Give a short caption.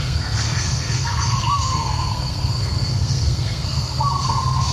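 Tropical forest ambience: a steady high insect drone.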